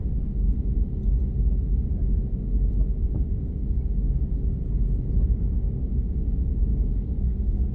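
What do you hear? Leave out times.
Steady low rumble in the cabin of an Airbus A321neo taxiing, its CFM LEAP-1A engines at low taxi power, with a pair of steady mid-pitched hums.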